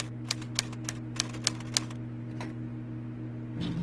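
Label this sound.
clicks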